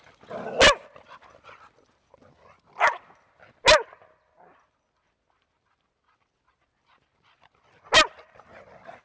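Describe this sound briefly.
Dogs barking during play.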